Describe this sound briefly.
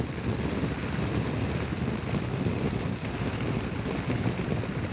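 Steady wind rush on the microphone of a motorcycle at road speed, with the BMW R1200GS's flat-twin engine and tyre noise underneath.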